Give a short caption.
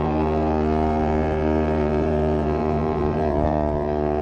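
Mini dirt bike engine running steadily while the bike is ridden along at an even speed, a continuous drone holding one pitch.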